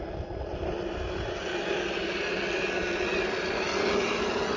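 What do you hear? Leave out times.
RC rock crawler's 540-size brushed electric motor and geared drivetrain whining steadily as it crawls up a dirt slope.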